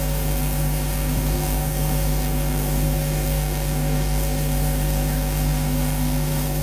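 Steady electrical mains hum: a constant low buzz with a ladder of evenly spaced overtones, unchanging throughout.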